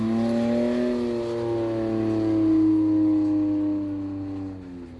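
Ford Raptor pickup's engine revving hard under load as it climbs a steep ramp. It rises to a high, held note, then eases off and fades near the end.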